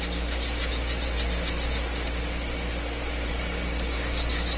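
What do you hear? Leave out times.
Small needle file scraping along the edge of a metal can-lid ring, smoothing the cut edge, in three runs of quick, light strokes with short pauses between.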